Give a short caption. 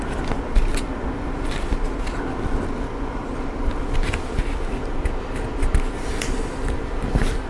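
Cardstock being handled: soft rustling and scraping of paper as a card piece is worked through a slot and pressed flat on the table, with scattered light clicks and taps.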